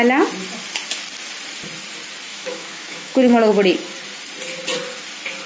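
Steady sizzle of chopped onions frying in oil in a metal pan, as spice powder is added. Two short stretches of a voice break in, at the start and a little past halfway.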